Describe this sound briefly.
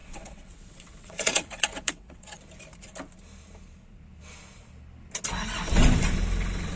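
A few clicks.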